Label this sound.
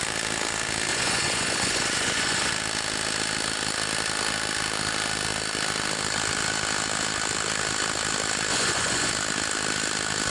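impact wrench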